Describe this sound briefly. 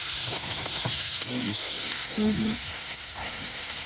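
Beef steaks sizzling in an oiled frying pan over a portable gas stove, a steady loud hiss of frying fat.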